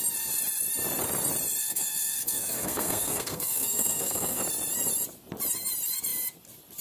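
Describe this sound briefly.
Cordless angle grinder with its disc grinding the edge of a steel car door, a steady high-pitched whine with sparks flying.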